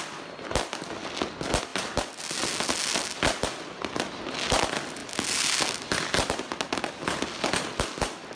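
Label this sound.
fireworks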